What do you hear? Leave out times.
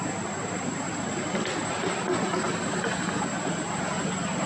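Steady outdoor ambience: a constant high insect drone over a hiss of background noise.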